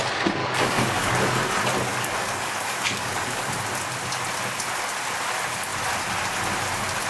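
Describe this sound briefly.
Heavy rain of a mountain thunderstorm pouring down steadily.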